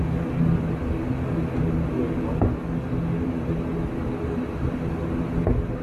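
The ATR 72-600's twin turboprop engines running at ground idle, heard inside the cockpit as a steady multi-toned hum. Two brief clicks sound over it.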